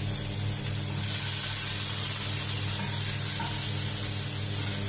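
Food sizzling as it fries in hot oil in a pan, growing louder about one and a half seconds in.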